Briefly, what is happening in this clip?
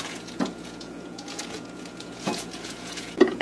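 Kitchen food-prep handling sounds.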